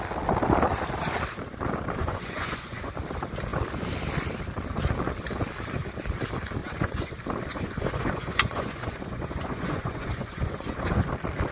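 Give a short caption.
Wind buffeting the microphone over choppy water splashing and washing around a boat.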